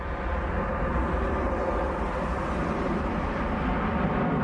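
Jet engines of a large airliner passing low overhead on final approach with its gear down: a steady, dense jet rumble that grows louder over the first second, with a faint whine in it.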